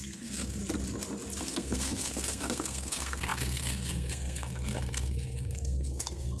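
Water splashing and dripping as live fish are shaken out of a fishing net into a water-filled tank, the fish thrashing at the surface in quick irregular splashes.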